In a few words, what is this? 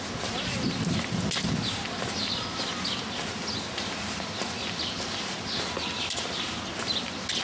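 street ambience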